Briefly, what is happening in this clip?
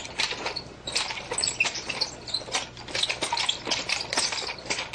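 Wooden chain-linked nunchaku being twirled, wrapped and caught: the chain rattles and the sticks clack against the hands in a rapid, irregular run of clicks.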